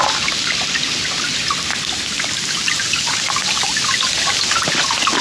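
Sleet ticking irregularly over a steady hiss of falling ice and snow.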